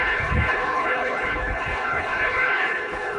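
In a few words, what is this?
church bell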